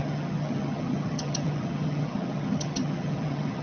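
Computer mouse button clicking twice, about a second and a half apart, each time a quick pair of sharp clicks, over a steady low hum.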